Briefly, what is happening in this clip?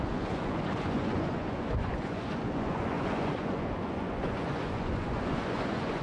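Whitewater rushing and breaking around a canoe in choppy river waves, with wind buffeting the microphone. A few short low thumps rise above the steady noise.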